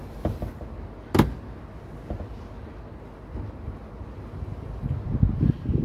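Plastic trim hatch under a car's dashboard being handled and opened: one sharp plastic click about one and a half seconds in, a few lighter knocks, and low rubbing and rumbling near the end.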